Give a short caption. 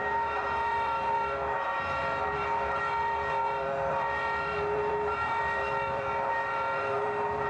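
A sustained drone of several steady held tones sounding together like a chord.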